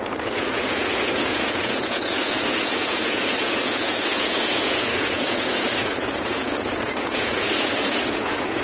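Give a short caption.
Steady rushing noise of a moving road vehicle: tyres on the road and wind.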